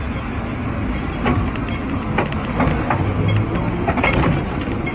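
Hong Kong sixth-generation teak-bodied tram running along its street tracks, heard from on board: a steady low rumble with irregular sharp clicks and clacks of the wheels over the rails from about a second in.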